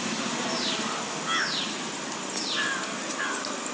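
A bird calling over and over, about once a second, each call a quick falling whistle. The calls are faint, over a steady high-pitched tone and light outdoor hiss.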